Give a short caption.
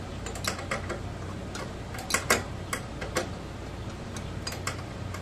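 Irregular small metallic clicks and clinks as hands work at a mini fridge compressor's wiring and fittings, over a steady low hum.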